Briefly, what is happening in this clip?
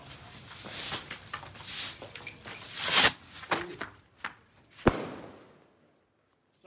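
Three Diwali stick rockets with their fuses lit, sputtering and crackling.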